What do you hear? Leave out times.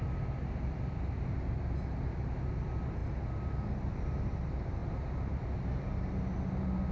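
Diesel engines of high-reach demolition excavators running with a steady low rumble.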